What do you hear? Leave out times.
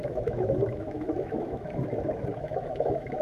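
Scuba regulator exhaust bubbles heard underwater.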